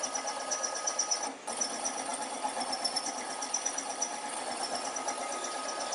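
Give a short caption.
Packaging machine's vibratory feeder trays running, a steady mechanical hum with a fast fine rattle of nuts moving along the trays.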